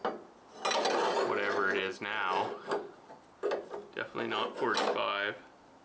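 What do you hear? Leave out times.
A few sharp clicks and light scrapes of a metal square being set against a steel pipe rail, between stretches of low muttering.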